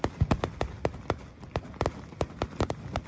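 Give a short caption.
Fireworks display.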